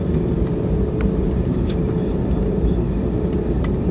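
Jet airliner cabin noise while taxiing, heard from inside the cabin: a steady low engine rumble with a constant hum.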